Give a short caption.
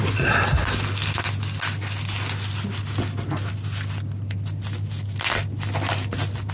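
Bubble wrap being picked at and pulled apart by hand, crinkling softly.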